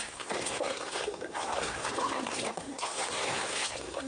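Feet wading through a shallow river, water splashing and sloshing at each irregular step, with people's voices in the background.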